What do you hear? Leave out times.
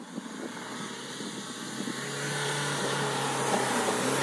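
Mahindra XUV500 AWD's four-cylinder diesel revving hard under load on a loose sand climb, with the rush of spinning tyres spraying sand.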